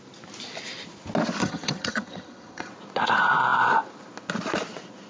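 Handling noises: a cluster of light clicks and knocks about a second in and a few more near the end, from a phone and a clear container with a beetle caught inside being moved about.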